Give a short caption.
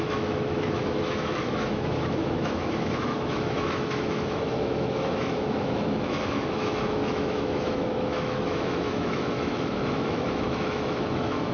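Nonwoven needle-punching production line machinery running: a loud, steady mechanical noise made of a fast, even clatter over a steady mid-pitched hum.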